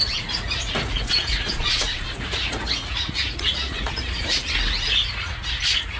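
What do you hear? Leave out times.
Mixed flock of aviary finches, among them zebra finches and Gouldian finches, chirping and calling continuously in many short overlapping notes, with occasional wing flutters.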